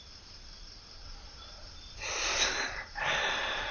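A man breathing audibly between sentences: a strong, airy breath about two seconds in, followed by a softer breath near the end.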